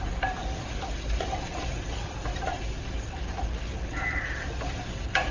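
A metal spoon stirring and scraping a thick tomato masala in a metal kadhai, over a faint sizzle. There are light scrapes and soft clicks throughout, and a sharp click about five seconds in.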